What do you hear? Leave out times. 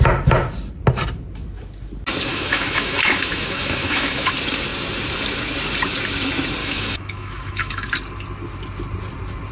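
A pot of beets boiling with a steady bubbling. After a quieter stretch comes a run of sharp knife strokes chopping on a cutting board, the loudest part.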